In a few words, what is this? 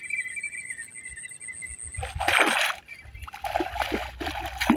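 fish splash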